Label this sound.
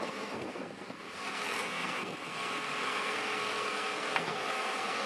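backhoe loader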